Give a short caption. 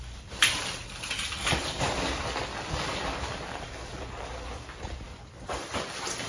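Handling noise of tools and the camera being moved about.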